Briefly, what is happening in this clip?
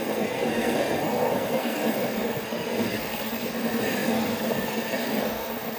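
Long, heavy freight train passing, its wagons rolling by on the rails in a steady, continuous rumble.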